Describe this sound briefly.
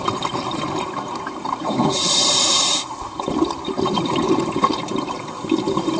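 A scuba diver's regulator breathing underwater.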